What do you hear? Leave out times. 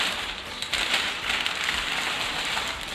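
Clear plastic packaging film around a new vacuum cleaner crinkling and rustling as it is handled, with a few louder crackles.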